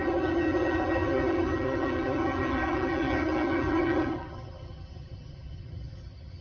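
Lead diesel locomotive's multi-note air horn sounding one long, steady blast that cuts off about four seconds in, followed by the low rumble of the oncoming freight train.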